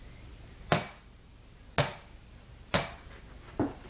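A rubber Sky Ball bouncing on the floor: three sharp bounces about a second apart, then a softer, quicker fourth bounce near the end as the bounces begin to shorten.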